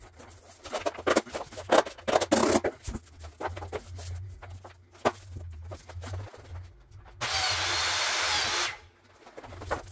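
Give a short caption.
Luxury vinyl planks being handled, laid and fitted together on a subfloor: a string of clicks, knocks and taps.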